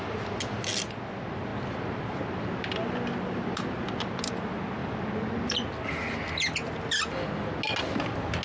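Scattered sharp clicks and light metallic taps of hand tools and parts being handled during engine work, irregular and a few seconds apart, over a steady low hum.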